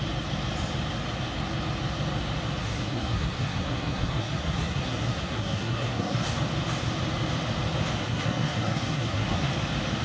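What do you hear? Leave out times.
KAI CC 204 diesel-electric locomotive approaching, its diesel engine running with a low drone that grows steadily louder as it comes closer.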